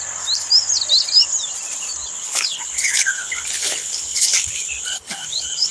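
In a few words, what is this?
bird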